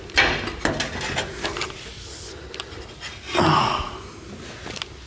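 Handling noise under the truck's front bumper: scattered light clicks and knocks as a hand and the camera move against the plastic valance, with one louder breathy rush about three and a half seconds in.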